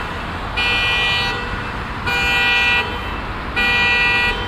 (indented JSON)
{
  "title": "vancouver, granville bridge, car alarm in parking area",
  "description": "in the night on the bridge, a car alarm starts as a transporter tries to hook it away from the parking lot. traffic passing by.\nsoundmap international\nsocial ambiences/ listen to the people - in & outdoor nearfield recordings",
  "latitude": "49.27",
  "longitude": "-123.13",
  "altitude": "20",
  "timezone": "GMT+1"
}